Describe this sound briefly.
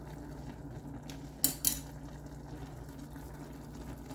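A saucepan of instant noodle soup simmering on the stove over a steady low hum.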